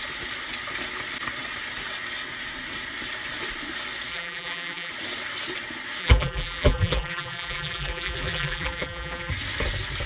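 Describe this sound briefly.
Kitchen tap running steadily into a sink while small potatoes are rinsed.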